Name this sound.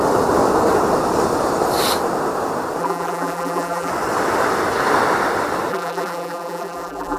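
ocean waves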